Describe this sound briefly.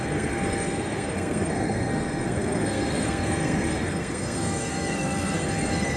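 Embraer ERJ-175's GE CF34 turbofan jet engine starting up.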